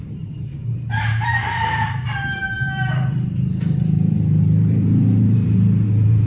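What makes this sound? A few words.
rooster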